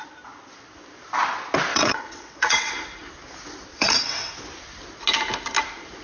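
Sharp metallic clinks and clanks of hand tools knocking against metal engine parts. There are several separate strikes, each with a short ring, including a quick pair about two seconds in and a quick cluster past the five-second mark.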